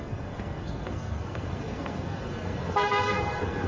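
A single short car-horn toot about three seconds in, over a low steady background rumble.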